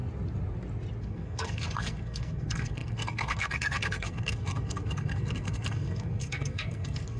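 Scraping and clicking of food being handled at a kitchen counter, in quick irregular strokes that are densest about three and a half seconds in, over a steady low hum.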